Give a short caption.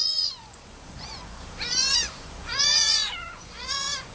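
Very young kittens mewing.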